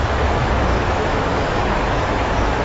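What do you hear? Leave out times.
Steady outdoor background noise with a low rumble and a few faint, brief bird chirps.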